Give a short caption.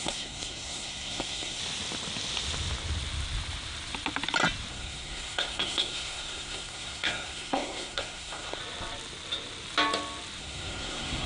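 Food sizzling in a hot pan while being stirred, with frequent clicks and clatters of a utensil against the pan.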